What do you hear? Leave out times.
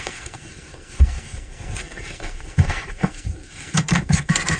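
Hand scrubbing and wiping on a semi truck sleeper cab's interior wall panel.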